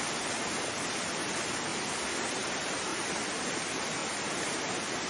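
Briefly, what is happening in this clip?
Waterfall rushing steadily: an even, unbroken hiss of falling water.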